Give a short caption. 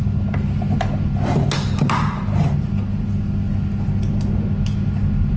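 A hand pressing and shifting on the plastic case of an e-scooter battery charger.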